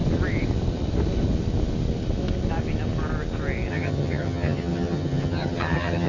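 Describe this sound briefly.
Engine and pusher propeller of a weight-shift microlight trike running steadily in flight.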